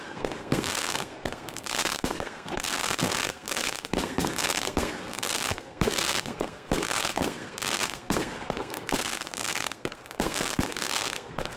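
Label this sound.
fireworks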